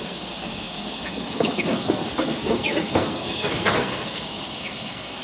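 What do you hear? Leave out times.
Steady high-pitched insect chorus.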